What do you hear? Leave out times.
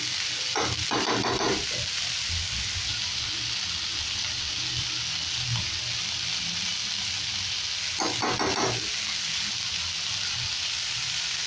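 Beef tripe, tomatoes and onions sizzling steadily in a non-stick frying pan.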